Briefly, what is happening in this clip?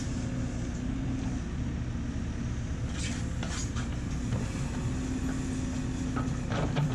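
JCB backhoe loader's diesel engine running steadily while its rear excavator bucket digs in soil, with a few short sharp knocks scattered through.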